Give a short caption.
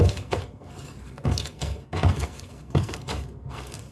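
Hands squeezing and stretching a large blue fluffy slime.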